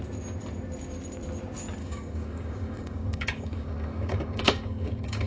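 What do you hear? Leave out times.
Clicks and light metallic clatter of cable connectors and bench gear being handled while the coax is switched back over to a CB radio.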